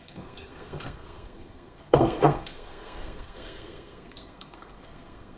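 A few faint clicks and soft knocks of a metal spoon being handled while pesto is tasted from it, the loudest pair about two seconds in.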